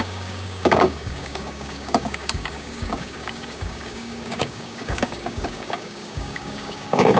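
Clicks, taps and knocks of a washing machine drive motor being handled as its wiring is unplugged and it is lifted out: small plastic-and-metal handling noises, with a louder clatter about half a second in and again near the end.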